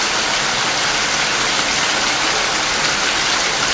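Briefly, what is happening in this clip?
Steady rain falling, an even hiss of drops.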